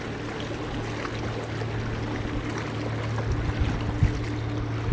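A steady low hum aboard a bass boat, over water lapping and a few light knocks near the end.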